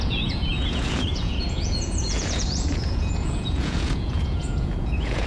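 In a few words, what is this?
footsteps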